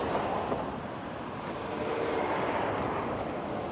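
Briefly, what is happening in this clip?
City street traffic: several vehicles pass one after another, their engine and tyre noise swelling and fading.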